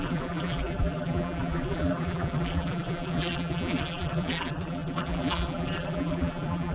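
A cocktail strained from a metal shaker into a martini glass over a steady mechanical hum in the room, with a few light clinks of metal and glass from about halfway through.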